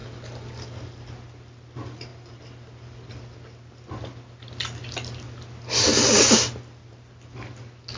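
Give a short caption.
A person slurping pancit canton instant noodles off a fork close to the microphone.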